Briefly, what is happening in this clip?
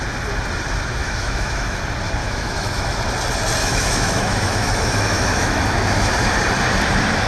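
Heavy rain falling on a city street with traffic.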